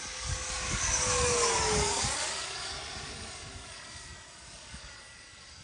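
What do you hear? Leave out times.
Freewing F-18 90mm electric-ducted-fan RC jet flying past.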